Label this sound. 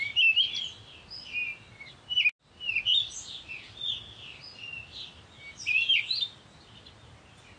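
songbird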